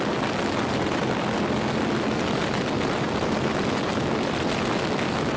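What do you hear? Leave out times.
Can-Am Spyder three-wheeled motorcycle cruising at road speed: steady heavy wind rush on the microphone, with the engine's hum faintly underneath, its pitch drifting slightly up and down.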